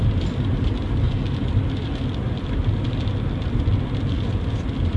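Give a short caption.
Steady road and engine rumble heard inside a moving car's cabin.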